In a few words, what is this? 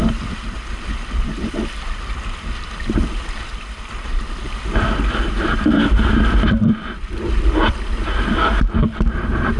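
wind and water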